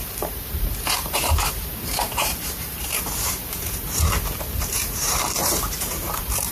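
Small scissors snipping through a book page: a string of short, faint cuts.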